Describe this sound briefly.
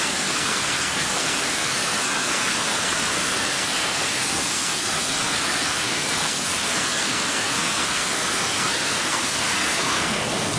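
Twin jet engines of an F/A-18 Hornet on a carrier catapult.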